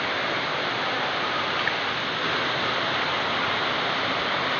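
River water rushing over a low weir: a steady, even rush of flowing water.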